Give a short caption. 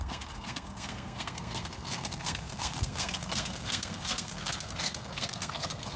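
Hoofbeats of a horse trotting on wet, gritty arena footing.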